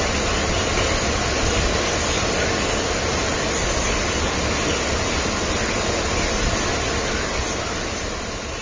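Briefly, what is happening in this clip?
Steady rushing background noise.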